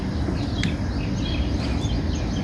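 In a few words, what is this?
ambience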